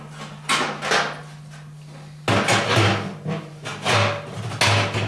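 Sheet-metal stovepipe filter tube knocking and scraping against a steel barrel as it is lowered and slid down inside. Six clunks and rasps come in irregular succession, over a steady low hum.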